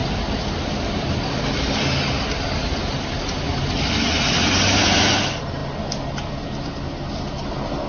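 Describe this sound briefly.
Street-scene audio of police vehicles running, a steady engine and traffic rumble.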